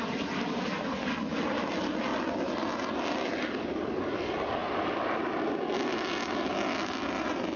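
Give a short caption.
A Sukhoi Su-30MKM fighter's twin AL-31FP turbofan jet engines during a low aerobatic display, a loud continuous noise that slowly shifts in pitch as the aircraft turns and changes distance.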